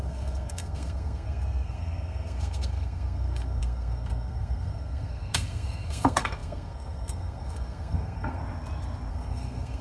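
Brief clicks and taps from brake caliper parts being handled on a workbench, two sharper clicks a little past the middle, over a steady low rumble.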